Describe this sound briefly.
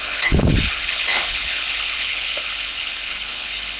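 Small boneless chicken pieces sizzling in oil in a steel pan while a metal spatula stirs them.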